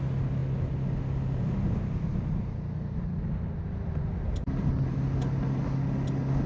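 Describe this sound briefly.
Motorcycle engine running at steady road speed, with wind rushing over the onboard camera's microphone.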